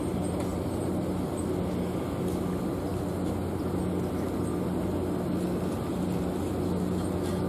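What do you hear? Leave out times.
A steady low mechanical hum, engine-like, with a few faint ticks over it.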